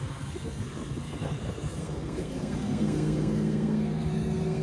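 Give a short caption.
Heavy military trucks in convoy driving past on a wet highway.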